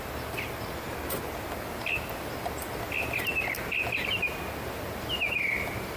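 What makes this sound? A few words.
bird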